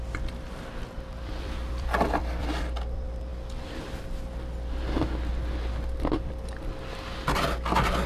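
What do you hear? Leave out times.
Metal spoon scraping and scooping thick frost off the walls of a freezer, in irregular bursts of crunchy scraping, over a steady low hum.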